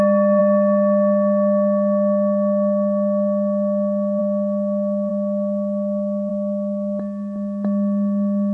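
A hand-held Tibetan singing bowl ringing with a steady low hum and a few higher overtones, struck again lightly twice near the end.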